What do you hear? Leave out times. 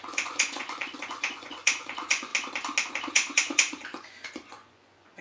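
Metal utensil beating cake batter in a ceramic mug: fast clinking and scraping strokes against the mug's sides, mixing out lumps of flour.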